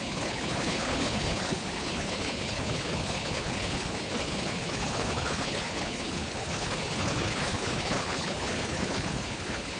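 A flooded waterfall and torrent, swollen with brown monsoon water, giving a loud, steady rush of water with no break.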